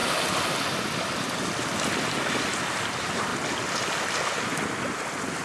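Small waves lapping and splashing against the shoreline, with wind buffeting the microphone. The sound drops out for a moment right at the start.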